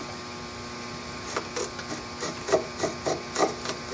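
Pencil drawing on a wooden gunstock blank: a series of short scratching strokes starting about one and a half seconds in, over a steady low hum.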